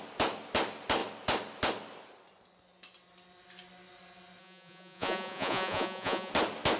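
Rapid strings of gunshots at close range: about seven shots at roughly three a second, a pause of about three seconds with a faint steady hum, then a faster string of about a dozen shots.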